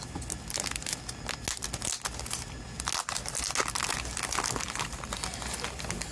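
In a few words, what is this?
shrink-wrap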